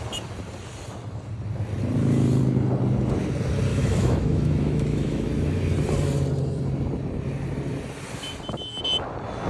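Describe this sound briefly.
Road motorcycles passing one after another at speed.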